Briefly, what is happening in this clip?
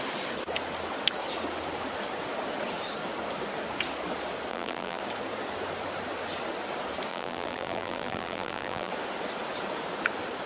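Shallow stream running steadily over rocks, with a few sharp clicks now and then.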